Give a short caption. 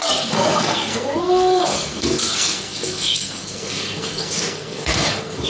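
Steel serving bowls and serving spoons clinking and knocking as food is served, in scattered single strikes.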